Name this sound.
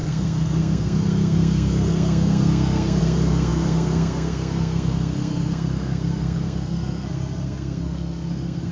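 motor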